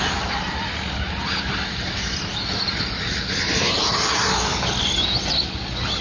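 Electric 1/8-scale RC buggies running on a dirt track: a faint motor and tyre whine over a steady outdoor rush, swelling about three and a half seconds in.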